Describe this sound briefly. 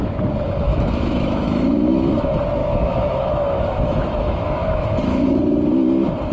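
Dirt bike engine running on a rocky trail.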